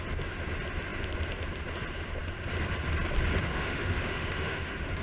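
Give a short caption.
Wind buffeting a bike-mounted camera's microphone on a fast road-bike descent, with road noise from the tyres on asphalt. The rushing swells and eases as the speed changes.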